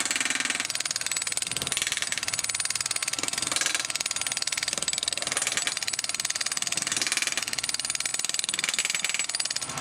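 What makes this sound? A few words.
track tool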